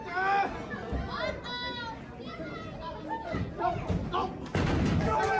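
Voices shouting around a wrestling ring, then, about four and a half seconds in, a loud heavy thud with a short boom as a body hits the ring canvas.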